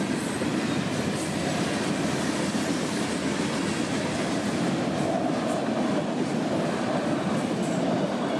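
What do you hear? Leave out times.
Florida East Coast Railway freight cars rolling past at speed close by.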